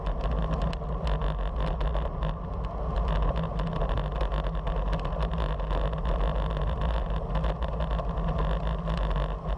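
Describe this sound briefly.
Steady wind rush and rumble on a bike-mounted camera's microphone at racing speed, mixed with the hiss of tyres on a coarse road surface.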